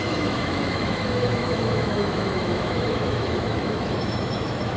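A Uijeongbu U Line light-rail train, a rubber-tyred Siemens VAL 208, running at the station platform: a steady, loud rush of running noise with a faint whine over it.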